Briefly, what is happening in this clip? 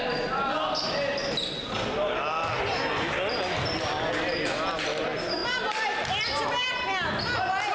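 Basketball being dribbled on a hardwood gym floor during a game, with repeated bounces and players' footsteps, mixed with voices calling out in the large echoing gym.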